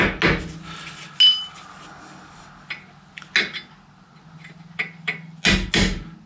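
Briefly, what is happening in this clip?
Small hammer tapping a punch to drive a brake caliper's steel spring clip into its holes.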